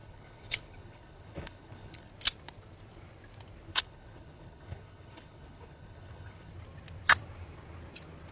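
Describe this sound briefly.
Scattered sharp clicks and taps of craft tools and materials being handled on a tabletop, irregularly spaced.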